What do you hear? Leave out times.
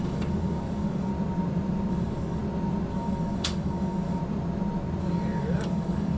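Airbus A220 flight simulator's sound system playing steady simulated engine and airflow rumble during the takeoff climb.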